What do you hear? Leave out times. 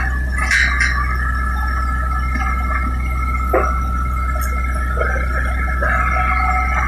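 Truck-mounted borewell drilling rig running with a steady low drone. Sharp knocks come at intervals.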